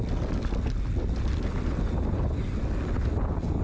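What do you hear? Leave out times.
Wind buffeting an action camera's microphone on a mountain bike descending fast, mixed with tyre noise on the dirt trail and many short knocks and rattles from the bike over rough ground.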